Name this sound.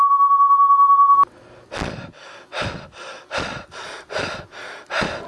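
test tone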